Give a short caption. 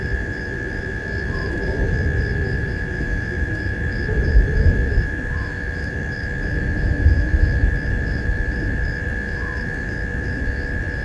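Night chorus of insects: a steady high drone and a fast pulsing cricket trill.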